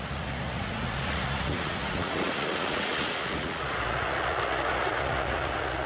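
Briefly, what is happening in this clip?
Boeing 747-8F freighter's four GEnx turbofan engines running as the jet lands and rolls out on the runway with spoilers raised.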